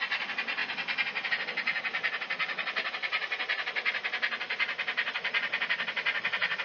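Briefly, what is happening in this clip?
Recorded steam-locomotive chuffing from the DCC sound decoder of a Bachmann Double Fairlie model, played through its small onboard speaker: a rapid, even run of exhaust beats with steady hiss.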